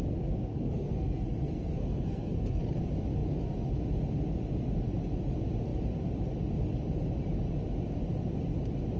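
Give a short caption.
Airbus A321 cabin noise on the descent to landing: a steady low rumble of the engines and rushing air, picked up through the cabin window.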